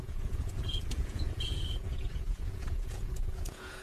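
A steady low rumble with a few faint clicks, and two short high tones about one and two seconds in.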